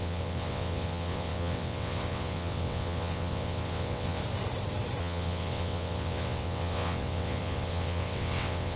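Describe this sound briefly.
Compressed-air paint spray gun hissing as it sprays paint.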